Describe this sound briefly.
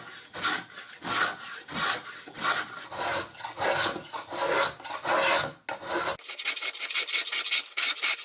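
Small hand plane shaving the rounded wooden roof of a toy bus in quick, repeated strokes, each one a short scrape of the blade across the wood.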